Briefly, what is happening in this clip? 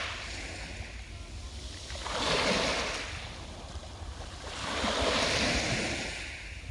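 Small waves breaking on a pebble beach and washing back over the stones.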